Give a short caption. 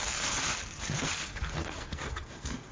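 Handling of canvas high-top sneakers and their cardboard shoe box.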